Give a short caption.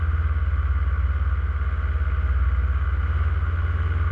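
Powered paraglider's engine and propeller running steadily in flight, a constant drone with a deep rumble underneath.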